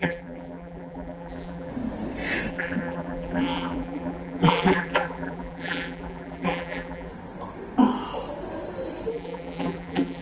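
Scattered short coughs, gasping breaths and chuckles from people whose mouths are burning from extremely spicy chicken, over a low steady hum.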